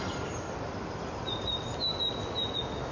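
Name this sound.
bird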